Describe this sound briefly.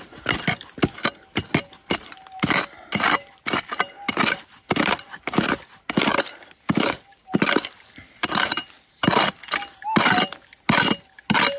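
Steel prospecting pick chopping into rocky, gravelly soil.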